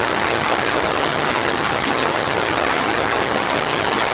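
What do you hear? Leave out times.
Small rocky stream rushing steadily over boulders and little cascades, a constant loud hiss of water.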